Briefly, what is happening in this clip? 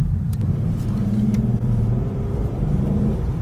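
Ford Mustang's engine and road rumble heard inside the cabin while driving.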